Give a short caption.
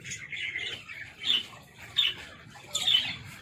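Many small birds chirping and twittering continuously in a dense, overlapping chorus of short calls.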